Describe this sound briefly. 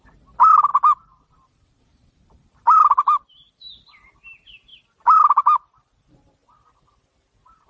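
Zebra dove (local perkutut) cooing.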